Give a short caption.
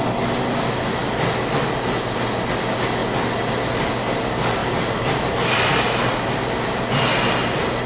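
Steady low drone of room noise, with a few short rustling scrapes as a lifter fastens his lifting belt and steps under a loaded barbell.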